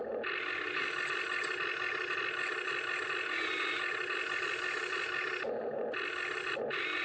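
Radio-controlled model excavator's electric motors and gearboxes whining steadily as the boom, stick and bucket work, scooping snow. The tone shifts abruptly a few times as different motions start and stop.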